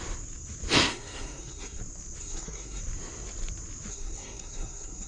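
A steady, high-pitched chorus of crickets and other insects, with the footsteps of someone walking a trail. One louder step or brush about a second in.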